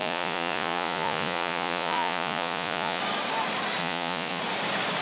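Steady field-microphone ambience of a stadium with empty stands, with no crowd noise, and a few faint, distant shouts from the players on the pitch.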